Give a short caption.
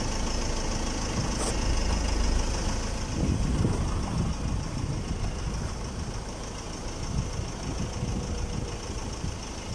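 Iveco bus engine idling, a steady rumble.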